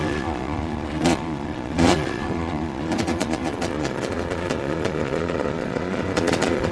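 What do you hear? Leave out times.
Yamaha 350 two-stroke dirt bike engine running and being revved repeatedly, its pitch rising and falling with each blip of the throttle, with frequent sharp cracks from the exhaust.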